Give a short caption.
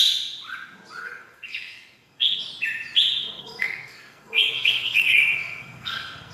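Red-whiskered bulbul singing in its cage.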